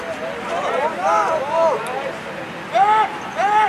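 Voices shouting across a lacrosse field during play: several overlapping calls, then two loud, drawn-out shouts about three seconds in.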